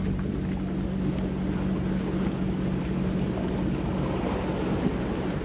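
Steady low engine drone, with wind noise on the microphone.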